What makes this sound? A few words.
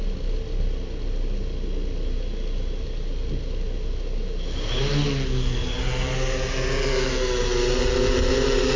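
quadcopter drone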